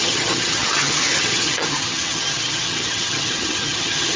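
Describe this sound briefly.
Chicken and tinda pieces sizzling in hot oil and masala in a kadai while being stirred with a wooden spatula, a steady frying hiss.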